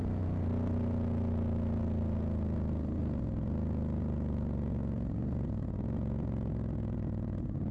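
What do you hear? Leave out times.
Triumph Scrambler 1200 XC's 1200 cc parallel-twin engine heard from the rider's seat.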